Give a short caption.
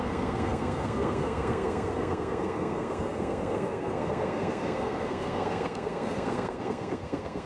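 A diesel-hauled passenger train, the KA Sritanjung's locomotive and coaches, passing close by: a loud, steady rumble with the clatter of wheels over the rail joints.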